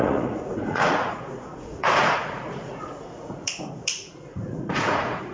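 Four sharp bangs at irregular gaps, each with a short fading tail. Two small high clicks come in quick succession just before the last bang.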